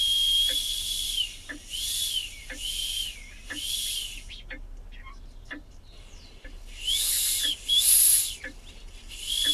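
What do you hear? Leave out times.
Small brass steam whistle on a model steam boiler blown in uneven toots: a long blast, three short ones, two more in quick succession and another long one, each a steady shrill note with steam hiss.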